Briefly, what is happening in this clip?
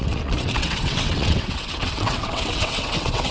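Mountain bike riding along a dirt singletrack: continuous crunching and rattling noise from the tyres and bike over the trail surface.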